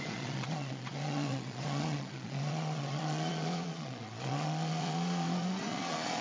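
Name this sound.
car engine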